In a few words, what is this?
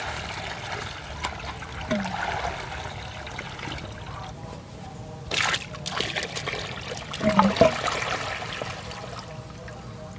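pouring water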